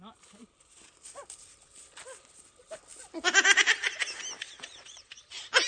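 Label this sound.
laughter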